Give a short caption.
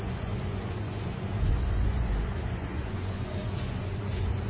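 A steady low hum, with a few louder low rumbles coming and going.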